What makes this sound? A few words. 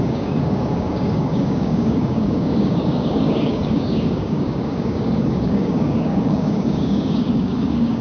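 background noise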